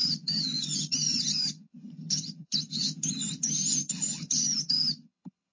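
Mouse squeaking: quick runs of high, wavering squeaks in three spells, with short breaks about one and a half seconds in and again about five seconds in.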